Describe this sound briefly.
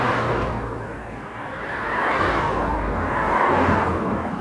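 Vehicles passing on a road one after another.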